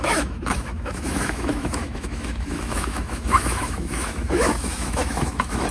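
The zipper on the outer compartment of a Babolat Pure Drive 12-pack tennis racket bag being pulled open in several short, uneven tugs.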